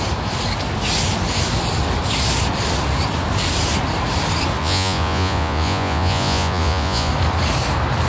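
Footsteps on a cobblestone path, a short scuff about once a second, over steady rubbing and low rumble from a handheld phone's microphone.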